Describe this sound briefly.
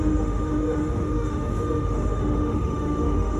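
RER D commuter train running at speed, heard from inside the carriage by the doors: a steady low rumble of wheels on rail, with a few faint steady tones over it.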